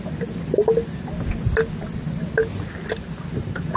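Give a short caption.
Small waves slapping against a boat's hull.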